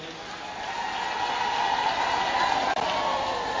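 Audience applauding and cheering in response to a announced pledge, the crowd noise building steadily louder.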